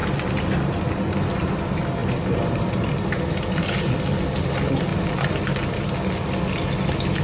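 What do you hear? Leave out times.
Chopped roast pork (lechon) sizzling and crackling in a hot frying pan as pieces are dropped in by hand, a steady frying hiss with small pops.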